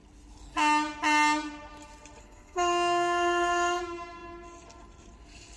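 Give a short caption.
Locomotive horn sounded as a warning to track workers to clear the line: two short blasts.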